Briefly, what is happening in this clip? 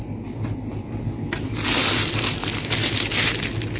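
Thin plastic bread bag crinkling as a loaf is picked up and handled.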